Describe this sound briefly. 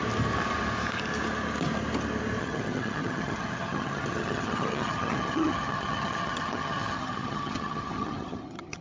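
Safari vehicle's engine running steadily.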